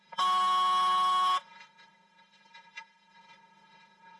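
A signal horn sounds one loud, steady blast a little over a second long, starting about half a second in.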